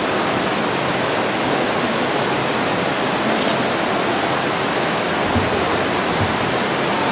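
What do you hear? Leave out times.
Water pouring over a four-foot man-made dam in a cave, a steady rushing noise.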